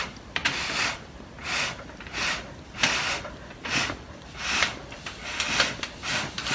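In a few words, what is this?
blowing through straw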